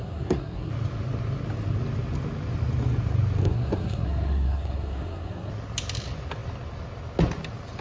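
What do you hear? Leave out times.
Scattered clicks and knocks of a Toshiba e-STUDIO copier's plastic fuser unit being handled and a screwdriver set to its screws.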